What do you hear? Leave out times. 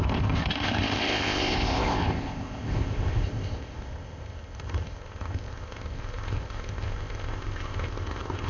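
Stripped-down tractor diesel engine with a tall exhaust stack running loud and steady.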